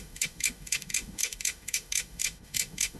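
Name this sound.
clock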